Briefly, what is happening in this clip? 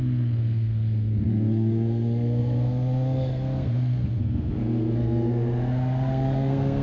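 Kawasaki Z1000 inline-four engine and exhaust, heard from the rider's seat while under way. The engine note climbs under throttle and drops back several times as the bike shifts and rolls off.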